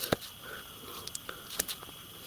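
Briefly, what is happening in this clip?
Light clicks and taps of metal on metal as a small metal tool-post block is handled and checked with a hand measuring tool.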